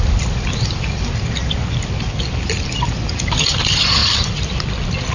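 Low steady rumble with a short clatter a little over three seconds in, as papayas are tipped out of a black plastic crate onto bare ground.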